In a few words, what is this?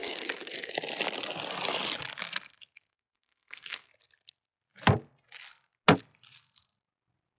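plastic bag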